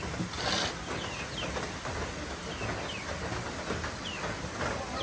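Small birds chirping faintly, short falling chirps every second or so, over quiet village background. There is one brief sharp clink about half a second in.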